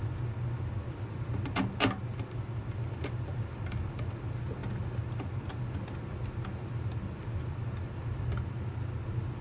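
Hand screwdriver driving screws back into the plastic housing of an Echo PB-250LN leaf blower: light ticks and scrapes, with two sharper knocks about one and a half seconds in and another near the end. A steady low hum lies under it all.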